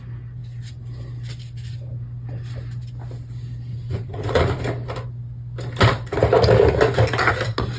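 Small 3D-printed plastic and paper model building handled and set down on a tabletop: faint clicks at first, then rustling and light clattering that grows louder over the last few seconds, over a steady low hum.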